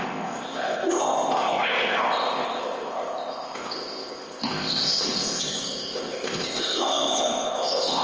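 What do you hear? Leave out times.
Basketball dribbled on a hardwood court during a game, with repeated bounces and players' voices ringing around a large sports hall.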